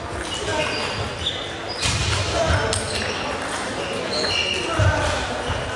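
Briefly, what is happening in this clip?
Table tennis hall ambience: indistinct voices echoing in a large hall, with celluloid-type table tennis balls clicking and bouncing at nearby tables and many short high squeaks scattered throughout.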